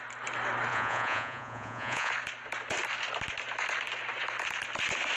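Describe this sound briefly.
Kalashnikov-pattern assault rifles firing in rapid bursts, shots overlapping from several guns.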